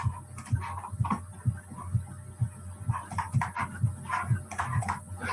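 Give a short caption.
Computer keyboard and mouse clicks close to the microphone.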